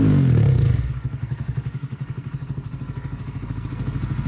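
Honda CBR125R's single-cylinder four-stroke engine running through a full Scorpion aftermarket exhaust. It falls back from a rev in the first second, then settles into a steady, pulsing idle.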